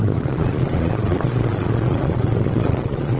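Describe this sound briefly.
Motorcycle engine running steadily while riding, with wind and road noise.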